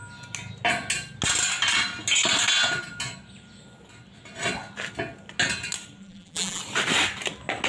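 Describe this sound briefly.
Irregular metallic clanks, clinks and scrapes in several clusters as a steel pipe and pieces of scrap steel are handled and shifted about.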